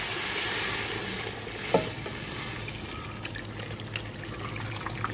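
Braising broth pouring from a wok through a wire-mesh strainer into a pressure cooker: a steady splashing pour that thins to a trickle over the last few seconds, with one light knock about two seconds in.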